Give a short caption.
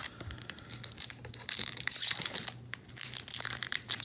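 Wrapper of a 2019 Topps Series 2 hobby pack being torn open and crinkled by hand.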